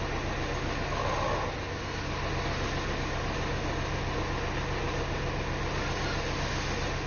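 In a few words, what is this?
machine noise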